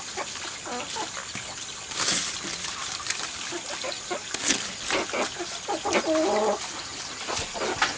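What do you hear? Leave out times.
Chickens clucking in short calls, heard several times, over the rustle and light knocks of lemongrass stalks, ginger and leaves being laid on coarse salt in a metal pot.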